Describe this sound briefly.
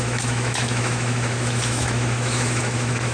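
A steady low hum in a small room, with a few soft paper rustles and handling clicks as a sheet of paper is held up and moved.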